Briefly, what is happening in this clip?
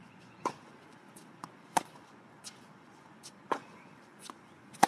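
Tennis ball being struck with rackets in a steady rally.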